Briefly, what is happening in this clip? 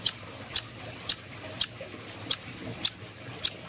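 Striated grassbird (cucak koreng) calling.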